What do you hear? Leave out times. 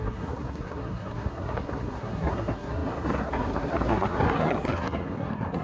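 Wind buffeting the microphone, with a vehicle running underneath.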